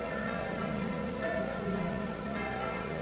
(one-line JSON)
{"title": "Bad Gastein, Österreich - osterglocken & wasserfall", "date": "2015-04-04 20:38:00", "description": "osterglocken & wasserfall, von der villa solitude aus", "latitude": "47.12", "longitude": "13.13", "altitude": "998", "timezone": "Europe/Vienna"}